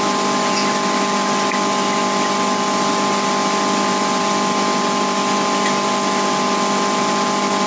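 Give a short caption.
Steady low background hum and hiss, several constant tones with no change, as in a home recording's mic and room noise.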